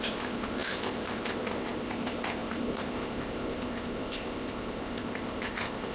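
Wire whisk beating crepe batter in a plastic mixing bowl, its wires clicking against the bowl in a quick irregular run, several clicks a second, fewer in the middle.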